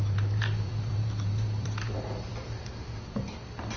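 Light, irregular clicks and taps of a hot-glued plaster rock casting being handled and pressed into place on a model railway layout, over a steady low hum.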